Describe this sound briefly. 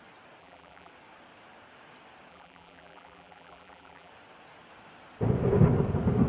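Steady heavy rain falling.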